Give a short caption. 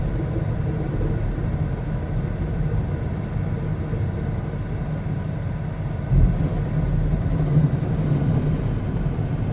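Automatic tunnel car wash running, heard from inside the car's cabin: a steady rush of water and machinery hum.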